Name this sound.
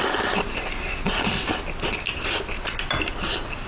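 eating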